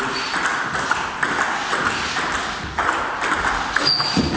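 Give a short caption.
Table tennis rallies: a celluloid-type plastic ball clicking off the bats and the table in quick runs of hits, with short pauses between points.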